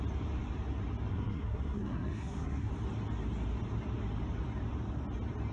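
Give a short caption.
Steady low rumble of road traffic on a flooded, rain-soaked road, with a car's tyres running through standing water and throwing up spray.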